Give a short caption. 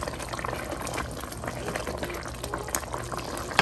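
Tomato sauce boiling in a stainless steel pot: a steady bubbling with many small pops, while a wooden spatula stirs it.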